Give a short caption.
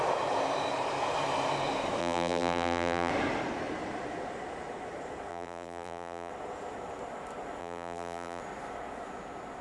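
LNER A4 Pacific 4498 Sir Nigel Gresley working hard, its three-cylinder exhaust beating fast and quickening as it approaches.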